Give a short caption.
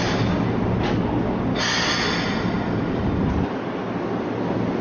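Keihan 600-series train pulling out of a station.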